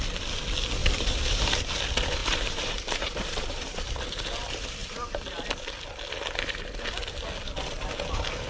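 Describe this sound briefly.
Bicycle running on 32 mm gravel tyres over a dirt and gravel trail: a steady crackling crunch from the tyres, with frequent small clicks and rattles from the bike and a low rumble underneath.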